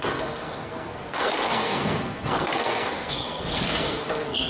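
Squash rally: the ball cracks off the racquets and thuds against the walls and floor in a series of sharp hits about a second apart, ringing in the enclosed court. Near the end, rubber-soled shoes squeak in short high chirps on the wooden court floor.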